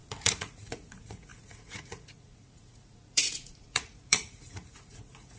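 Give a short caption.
Screwdriver and screws clicking and scraping against the plastic base of a Toshiba Portégé R830 laptop as its screws are backed out: a handful of sharp, irregularly spaced clicks with small ticks between them.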